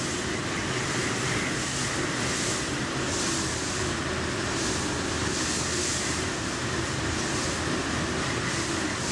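Ferry's engines running with a steady low drone, under a continuous rush of water and wind noise that swells and fades every second or so.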